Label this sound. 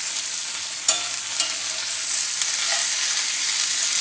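frying food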